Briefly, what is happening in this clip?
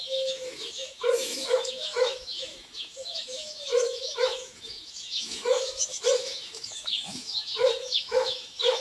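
Small dog barking repeatedly, in quick runs of two or three barks with short pauses between.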